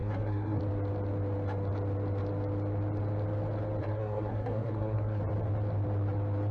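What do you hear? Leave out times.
Daimler Ferret armoured scout car's Rolls-Royce straight-six petrol engine and drivetrain running steadily while it drives slowly, heard from on board: a loud, deep, even drone with a steady whine over it.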